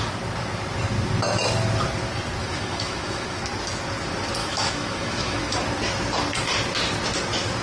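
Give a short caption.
Wooden spoon knocking and scraping against a stainless steel mixing bowl as eggs are stirred into a thick chocolate batter.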